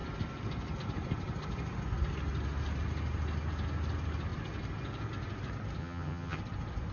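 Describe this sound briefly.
A truck's engine idling steadily, a low even hum heard from inside the cab.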